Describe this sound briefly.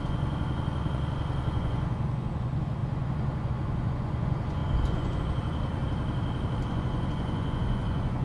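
A MAN NG 313 articulated city bus heard from inside while driving.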